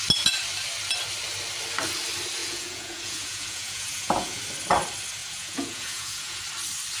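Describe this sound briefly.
Marinated boneless chicken pieces sizzling as they go into a hot oiled frying pan.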